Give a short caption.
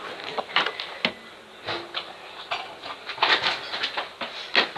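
Scattered clicks, knocks and rustling of a phone being handled and moved about, its case rubbing on a knitted jumper.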